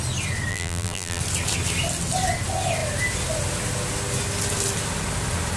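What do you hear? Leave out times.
Birds calling in the background, a few short chirps and coos, over a steady low hum.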